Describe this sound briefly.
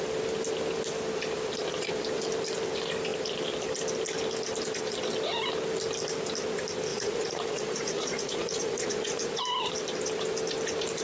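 A mother cat licking and grooming her young kittens: many faint small wet clicks.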